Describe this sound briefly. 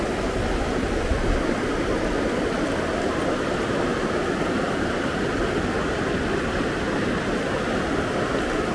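Shallow mountain stream running steadily over stones in a riffle.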